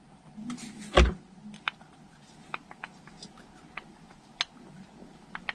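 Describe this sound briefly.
Light metallic clicking of a wrist pin rocked back and forth in a 5.9 Cummins connecting rod's small-end bushing.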